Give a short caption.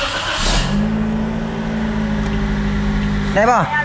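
A motorcycle engine is started on its electric starter.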